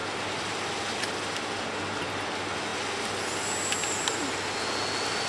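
Steady rushing background noise with a low hum, like a distant urban or industrial ambience. A couple of faint clicks come about three and a half seconds in, and a thin high whistle follows.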